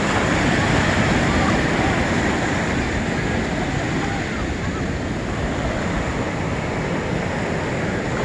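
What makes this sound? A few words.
ocean surf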